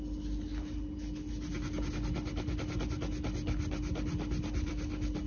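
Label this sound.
crayon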